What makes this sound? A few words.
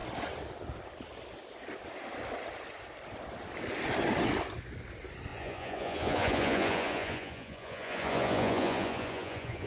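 waves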